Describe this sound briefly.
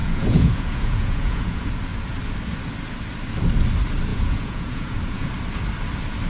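City bus driving on a wet road, heard from inside: a steady low rumble of engine and tyres under the hiss of rain and road spray.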